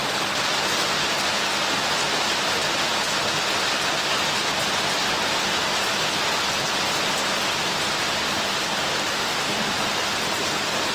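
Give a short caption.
Steady rain falling, a dense even hiss with faint scattered ticks of individual drops.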